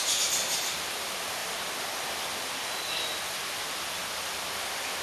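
Steady rushing noise of falling water from the tropical house's indoor waterfall, with a few brief high chirps in the first second and a short high whistle about three seconds in.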